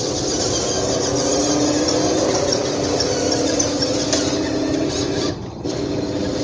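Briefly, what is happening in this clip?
Electric motor and gearbox of a New Bright 1:6 scale Ford F-150 RC truck whining steadily as it drives across grass.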